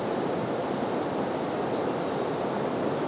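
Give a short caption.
A quick run of three or four sharp camera-shutter clicks.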